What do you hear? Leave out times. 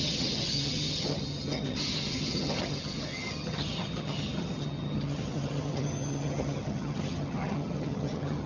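City bus engine and drivetrain heard from inside the bus, with whines that rise in pitch as the bus picks up speed.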